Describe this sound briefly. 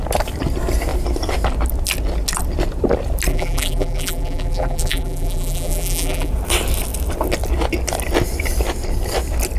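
Close-miked biting and chewing of a Chicago-style hot dog in a toasted bun, with many small wet mouth clicks throughout.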